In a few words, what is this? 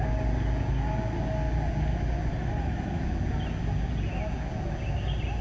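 birds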